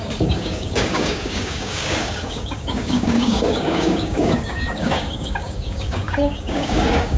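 A small flock of chickens clucking intermittently as they peck at the dirt, with scattered short taps of beaks on the ground.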